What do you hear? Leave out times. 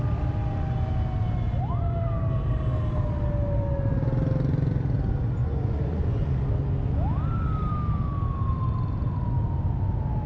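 Police escort sirens sweeping over the steady rumble of city traffic, motorbikes and cars passing.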